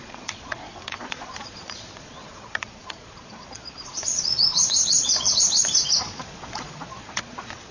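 A small bird singing a rapid trill of high notes, about two seconds long and falling slightly in pitch, starting about halfway through.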